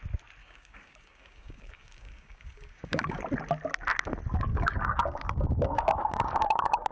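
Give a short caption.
Muffled churning and gurgling of seawater around a camera held underwater by a swimmer, with a heavy low rumble and splashy crackle from the strokes.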